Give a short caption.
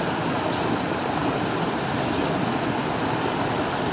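Small forest stream rushing steadily over rocks and a low cascade.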